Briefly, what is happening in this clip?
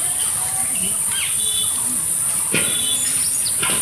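Rural field ambience: small birds chirping in short calls over a steady high hiss.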